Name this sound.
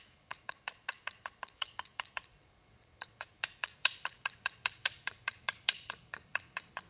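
knife carving wood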